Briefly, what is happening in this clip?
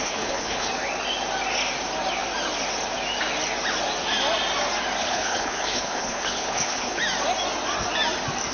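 Rural outdoor ambience: a steady high insect drone with scattered bird chirps and calls.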